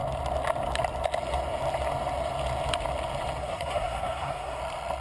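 Mountain bike rolling along a dirt trail, heard close up from a camera mounted on the bike: a steady rumble of tyres and wind noise, with scattered sharp clicks and rattles from the bike and loose grit.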